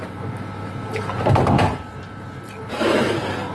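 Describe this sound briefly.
Eating and plate-handling sounds.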